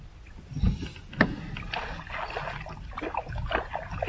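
Two dull knocks about half a second in, then light, irregular splashing and gurgling of water beside a small boat as a caught asp is let go over the side.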